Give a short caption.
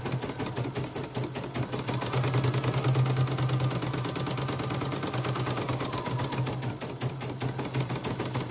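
CNY portable computerized embroidery machine stitching at speed: a rapid, even needle ticking over a steady motor hum.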